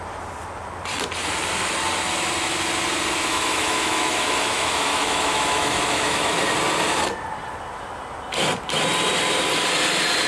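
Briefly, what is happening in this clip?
Power drill running against a corrugated steel roofing panel in long stretches, with a steady high whine.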